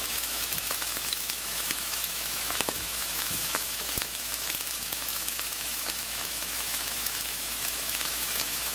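T-bone steak sizzling on a charcoal grill: a steady hiss with scattered crackles and pops from the fat and the coals.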